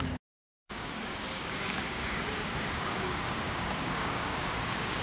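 Steady outdoor background hiss, an even noise with no clear single source, broken by a half-second drop-out to silence just after the start. A few faint, short high chirps sit over it.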